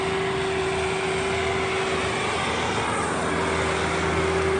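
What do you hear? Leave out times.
Case IH Farmall 100 tractor running under load, driving a rear-mounted PTO rotary mower (slasher) that is cutting rice stubble. It grows steadily louder as it approaches.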